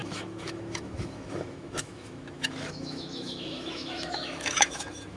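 Taps and knocks of a ceramic bowl pressed down through rolled dough onto a wooden board, cutting out rounds, with the two loudest knocks near the end. Birds chirp in the background.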